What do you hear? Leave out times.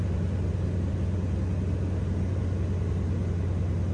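Floatplane's piston engine and propeller droning loud and steady, heard from inside the cabin during the descent on approach to a water landing.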